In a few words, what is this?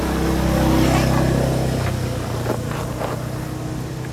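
vehicle engine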